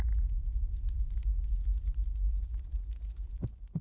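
A deep, steady low rumble with a throbbing pulse and faint scattered crackles, with two sharper clicks near the end before it cuts off suddenly.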